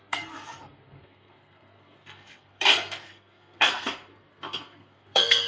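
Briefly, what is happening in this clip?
Steel ladle scraping and clinking against a steel pan of milk as it is stirred and scooped, with milk pouring back off the ladle; several separate strokes.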